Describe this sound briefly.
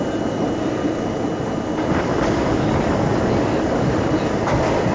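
Subway train running through a tunnel, heard from on board.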